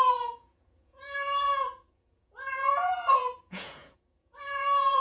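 A domestic cat meowing repeatedly: four long, drawn-out meows, about one every second and a half. A short, scuffing noise comes between the third and fourth meow.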